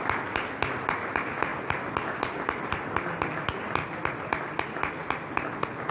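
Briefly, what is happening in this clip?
Standing ovation: a roomful of people applauding steadily.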